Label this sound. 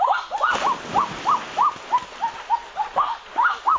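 duck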